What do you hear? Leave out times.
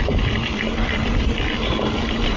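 Mountain bike (a 2019 Marin Bobcat Trail 5) rolling over a damp dirt singletrack: steady tyre noise on the soil with a low rumble and scattered small clicks and rattles from the bike over bumps.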